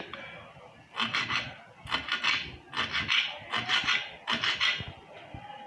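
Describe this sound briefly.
Kitchen knife chopping scent leaf and utazi leaves on a glass cutting board: short runs of quick, sharp clicking taps as the blade strikes the glass, with brief pauses between runs.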